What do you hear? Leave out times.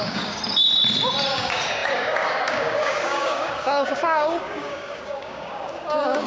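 Live basketball play in an echoing sports hall: the ball bouncing on the wooden court, short high squeaks of shoes on the floor, and players' and coaches' indistinct shouts.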